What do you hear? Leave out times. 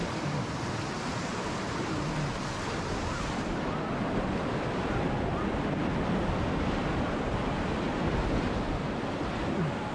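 Loud, steady rush of river whitewater rapids, heard close at water level from an inflatable kayak running the rapid, with water churning and splashing around the boat.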